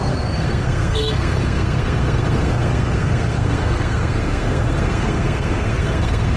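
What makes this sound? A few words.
motorbike traffic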